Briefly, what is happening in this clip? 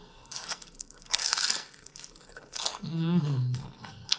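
Biting into a crispy shrimp egg roll and chewing it close to the microphone.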